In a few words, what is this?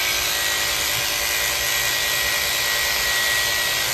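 hair clipper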